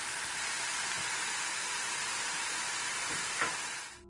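Chicken pieces sizzling in oil in a nonstick frying pan: a steady hiss that fades away near the end.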